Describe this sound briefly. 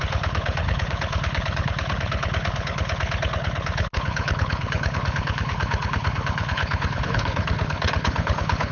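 Hinota HG Gold 155 DI walking tractor's single-cylinder diesel engine running steadily under load while it pulls a plough through dry soil.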